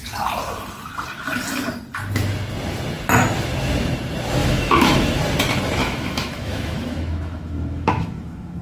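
Cold drinking water being poured and handled, a running hiss of liquid with three sharp clinks of the vessel.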